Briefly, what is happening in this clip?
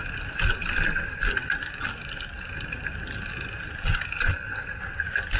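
Ride-along noise of a bicycle on the move.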